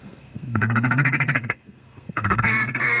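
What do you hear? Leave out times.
Duck call blown in hen-mallard quacks.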